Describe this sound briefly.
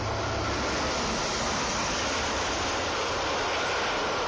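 Amtrak passenger train passing close by.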